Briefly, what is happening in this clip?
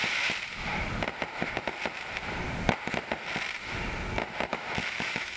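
Aerial fireworks firing in a dense, continuous barrage: rapid launch thumps and sharp bangs one after another, over a steady crackle of bursting stars.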